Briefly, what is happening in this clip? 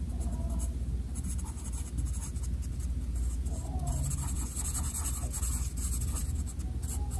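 Charcoal pencil scratching on paper in quick, irregular scribbling strokes, faint and continuous, over a low steady hum.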